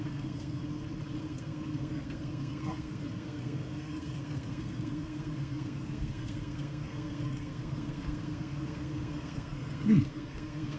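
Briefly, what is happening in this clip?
Strong coastal wind, a steady low rumble.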